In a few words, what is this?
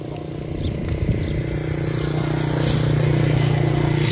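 engine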